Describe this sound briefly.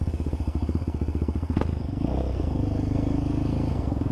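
Quad bike engine running as it is ridden.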